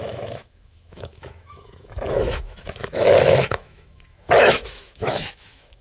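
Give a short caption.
Wolf growling and snarling in a rapid series of short, rough bursts.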